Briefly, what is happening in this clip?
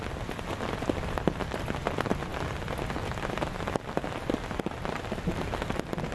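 Heavy, steady rain falling on the tarp shelter and the forest, a dense hiss of drop impacts.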